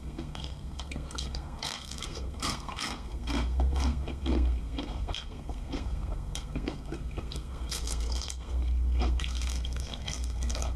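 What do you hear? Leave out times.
A person chewing KFC crispy fried chicken.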